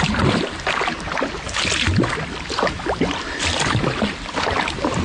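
Kayak paddle strokes splashing and dripping in calm, duckweed-covered water: a run of irregular splashes and drips as the blades dip in and lift out.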